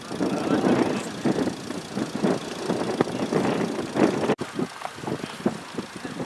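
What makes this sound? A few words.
voices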